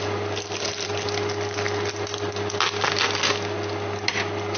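Sautéed mushrooms and red bell pepper sizzling and crackling in their sauce in a frying pan, with a steady low hum underneath. The crackle is thickest about three seconds in.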